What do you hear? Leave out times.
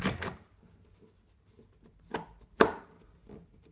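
Hard plastic toy parts knocking and rubbing while a metal bolt is fitted through the plastic front fork, in a series of separate clicks and knocks.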